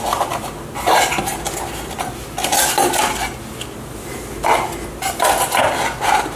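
Irregular light wooden knocks and clicks of laser-cut 3 mm birch plywood box parts being handled and slotted together, a lid set onto the finger-jointed box.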